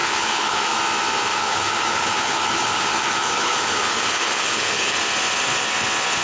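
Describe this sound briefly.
Steady whine of a small electric motor running continuously.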